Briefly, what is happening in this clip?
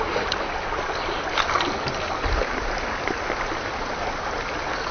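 A shallow rocky mountain stream rushing and splashing over stones, a steady hiss of water.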